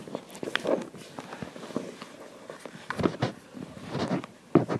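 A puppy scrabbling and tugging at a rug: scattered scratches, scuffs and small knocks of paws on the mat and carpet, busier in the second half.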